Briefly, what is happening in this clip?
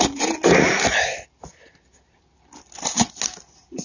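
Plastic wrapping on a box of trading cards being cut and torn open.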